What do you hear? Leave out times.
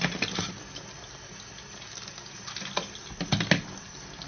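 Raw shrimp being washed by hand in a plastic tub of water: splashing and sloshing in several short bursts as the shrimp are stirred.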